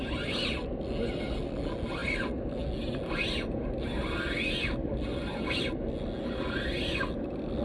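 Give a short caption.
Fishing reel under load while a big fish is being fought.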